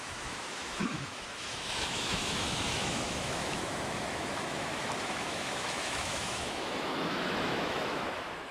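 Gentle surf breaking and washing up over the sand at the water's edge, growing louder about one and a half seconds in as a wave runs up the beach.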